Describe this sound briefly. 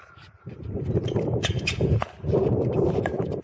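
Pickleball paddles striking a plastic pickleball during a rally: sharp pops, several in quick succession in short clusters, over a steady low rumble.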